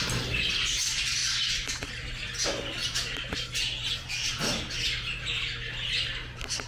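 Birds chirping in the background, with a few faint sharp clicks.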